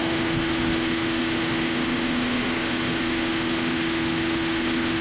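Biesse Rover 35 CNC machining centre running steadily: a constant hiss over a steady two-note hum.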